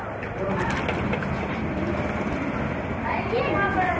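Busy market background: several people talking at once, no one voice clear, over a steady general hubbub.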